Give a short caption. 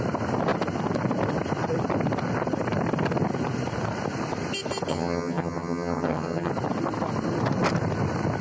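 Wind rushing over the microphone of a moving motorcycle, with the engine running under it: a steady, unbroken noise.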